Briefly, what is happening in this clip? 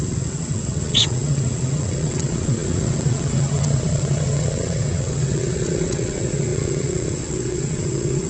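A steady low drone of a distant engine, under a constant high-pitched whine.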